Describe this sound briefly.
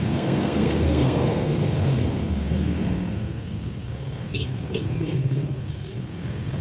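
Low, steady rumble of a motor vehicle engine running.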